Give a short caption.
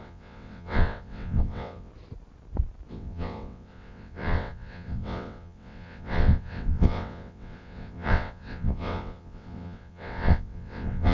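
A man breathing hard through a set of kettlebell push presses.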